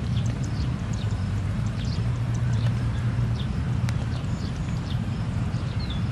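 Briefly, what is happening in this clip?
Egg-and-meat omelette frying in oil in a pan on a portable gas stove: scattered small crackles and pops over a steady low hum.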